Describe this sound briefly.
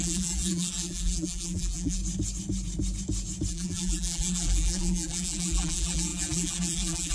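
Steel kitchen knife blade being ground on a coarse silicon carbide benchstone (Norton Crystolon) in a steady run of rapid back-and-forth rasping strokes. The edge bevel is being laid back to a lower, wider angle.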